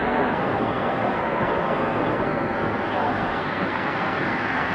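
Jet engines of an Air Canada Boeing 767-300 heard from a distance as the airliner moves away along the runway: a steady rushing noise.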